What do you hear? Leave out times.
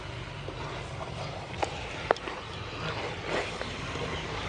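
Wooden spatula stirring chicken pieces in curry paste in a large aluminium pot, over a steady frying hiss, with a few sharp knocks of the spatula against the pot.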